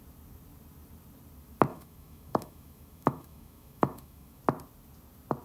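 Footsteps at a steady walking pace: about six sharp, evenly spaced steps, starting about one and a half seconds in.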